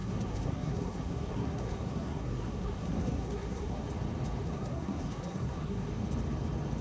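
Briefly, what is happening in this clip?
Low, steady engine and road rumble of a vehicle driving through city traffic, heard from inside its cabin.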